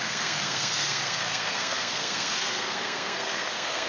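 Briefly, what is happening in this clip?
Steady hiss of rain on a city street.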